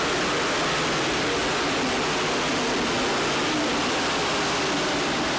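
Engines of several race trucks running at speed around an oval track, heard as a loud, steady wash of engine noise.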